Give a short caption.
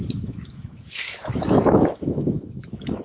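Water sloshing and gurgling against the rocky bank of a fast, muddy river, in uneven surges.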